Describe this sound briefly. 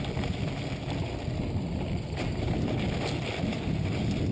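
Wind rushing over the microphone of a handlebar-mounted camera on a moving mountain bike, mixed with the low rumble of the tyres rolling over a dirt trail. An occasional sharp click or knock from the bike sounds over the bumps.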